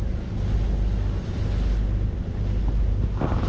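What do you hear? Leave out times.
Ferry under way: a steady low rumble with water rushing and foaming along the hull and wind buffeting the microphone.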